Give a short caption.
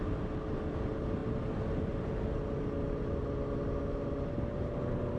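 Motorcycle engine running on the road under a steady rush of wind, its pitch drifting slowly up and down.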